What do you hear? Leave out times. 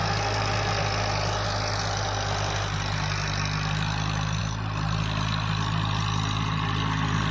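Eicher 4WD tractor's diesel engine running steadily under load while driving a rotary tiller through the soil.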